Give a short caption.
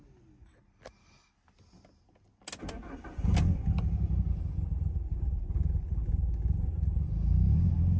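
Alfa Romeo engine cold-started.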